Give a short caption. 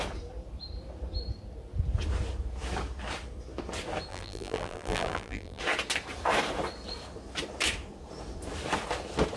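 Sharp snaps and scuffs from a karate kata.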